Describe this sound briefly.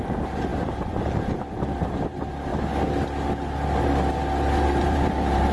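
Motorboat engine running steadily at an even pitch, with wind buffeting the microphone.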